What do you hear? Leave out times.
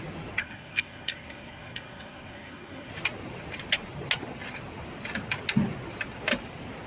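Small sharp clicks and taps at uneven intervals, a dozen or so, from hands handling a cylindrical USB car air purifier cup and its charging cable.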